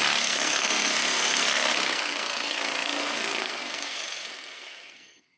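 A motor-driven rope rig on a garage door whirring, the noise dying away steadily over about five seconds until it is gone.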